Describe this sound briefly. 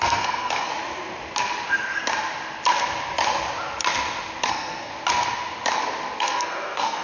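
Frescobol rally.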